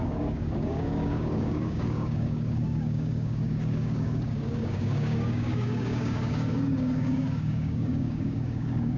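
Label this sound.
car engine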